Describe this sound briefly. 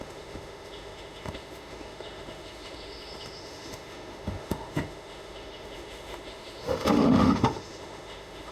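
Corrugated roofing sheets being handled on the ground.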